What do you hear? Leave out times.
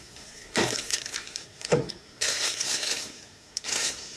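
Clear plastic packaging bags crinkling and rustling as they are handled, in irregular bursts with a few sharper crackles.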